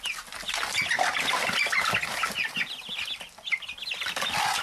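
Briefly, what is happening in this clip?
A brood of young chicks peeping without a break, many short falling chirps overlapping.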